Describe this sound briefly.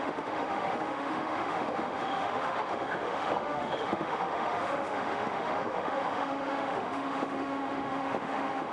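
Running noise of a JR E231 series electric commuter train at speed, heard from inside the car: a steady rumble of wheels on the track.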